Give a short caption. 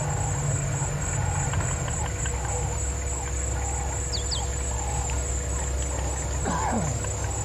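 Waterhole ambience in the bush: a steady, pulsing high-pitched insect trill.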